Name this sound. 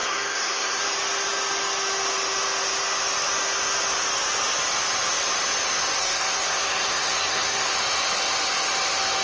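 router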